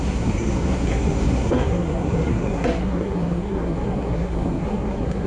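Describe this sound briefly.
Inside a JR 381 series electric train car at a stop.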